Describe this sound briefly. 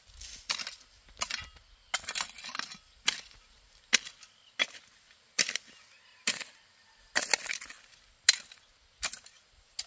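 Hand hoe chopping into dry, stony soil.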